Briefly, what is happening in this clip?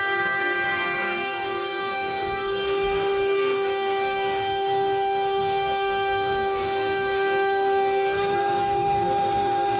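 Spindle and surfacing cutter head of a CNC-style gantry wood machine flattening the face of a timber blank.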